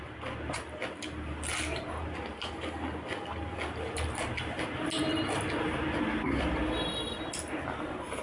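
Close-miked eating of curd-soaked water rice (dahi pakhala) by hand: wet squishy mouthfuls, chewing and small lip-smacking clicks, with one louder bite or slurp about two-thirds of the way through.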